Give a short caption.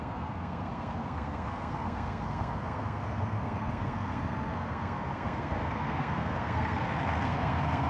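City street traffic: a steady hum of passing cars.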